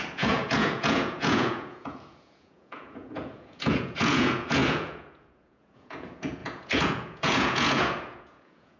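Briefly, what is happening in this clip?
Sharp knocks and thuds on a wooden door as it is worked into its frame while being hung.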